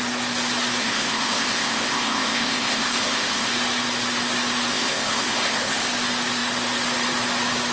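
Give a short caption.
Hot air rework station blowing a steady hiss of hot air with a steady low hum underneath, reflowing solder paste to seat a four-sided chip's legs on a motherboard.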